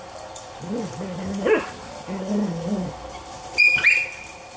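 Dogs playing rough, giving low whining grumbles in the first few seconds, one breaking sharply upward, then two sharp high yips about four seconds in.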